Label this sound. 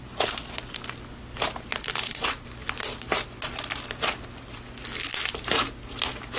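slime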